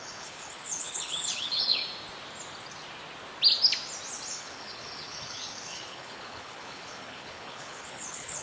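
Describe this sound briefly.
Birds singing and calling, with scattered sharp chirps, warbles and a rapid trill, over a steady background hiss.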